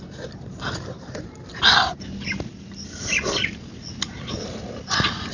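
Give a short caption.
Wet mouth sounds of people eating rice and curry with their hands.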